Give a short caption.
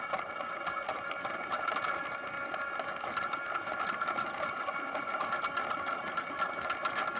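Potato harvester running.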